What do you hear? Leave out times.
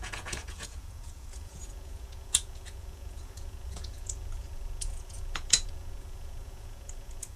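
Brass spiral push drill (Archimedean hand drill) scratching as it bores out the component holes in a milled copper-clad circuit board, with a few scattered sharp clicks.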